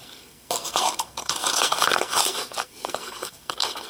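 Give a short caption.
Small plastic eye-drop bottles being handled and swapped on a desk: a few sharp clicks early on.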